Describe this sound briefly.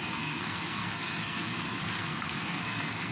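Chicken pieces frying in a pan of hot oil: a steady sizzle, with an occasional faint pop.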